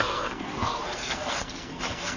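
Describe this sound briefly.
Vacuum cleaner running steadily while its nozzle is drawn again and again through a cat's fur, with a rubbing, scraping sound at each stroke.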